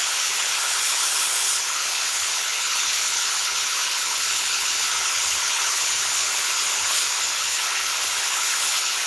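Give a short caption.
Hand-held angle grinder running steadily with a constant whine, its disc grinding against steel, blunting the sharp cut-off ends of the anti-ice spikes set in a boot sole.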